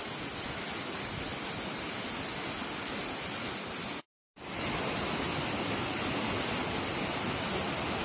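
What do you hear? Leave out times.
Waterfall sheeting down a steep sloping rock face: a loud, steady, hissing rush of water.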